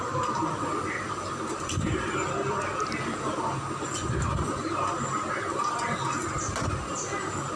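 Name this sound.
boiling pot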